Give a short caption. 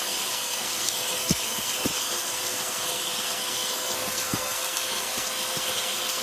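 A CoreXY 3D printer printing fast, with its stepper motors and cooling blower making a steady whir and a pulsing whine as the toolhead moves.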